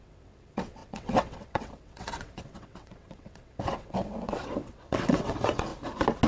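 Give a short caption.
Paper tea-bag sachets and a cardboard tea box being handled, rustling and crinkling in three bursts with short quiet gaps between them.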